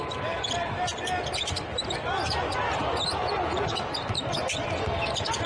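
Court sound of a basketball game: a ball dribbling on the hardwood floor and sneakers squeaking, with a heavier thud of the ball just before the end.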